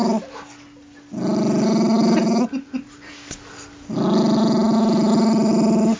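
Small black-and-tan dog growling in three long, drawn-out growls of a second or two each, with short pauses between: a displeased protest at the camera held close to her face.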